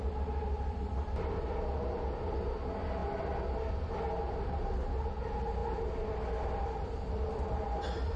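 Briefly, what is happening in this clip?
A BART train in motion, heard from inside the passenger car: a loud, steady rumble from the running gear.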